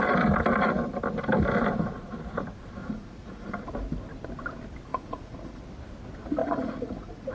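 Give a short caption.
Knocks and clattering on the wooden hull of a wood-strip canoe, picked up close by a camera mounted on the canoe.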